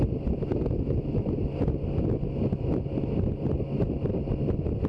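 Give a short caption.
Heavy wind buffeting on the microphone of a BMW K1600 GTL motorcycle riding at road speed, with the bike's inline-six engine humming steadily underneath.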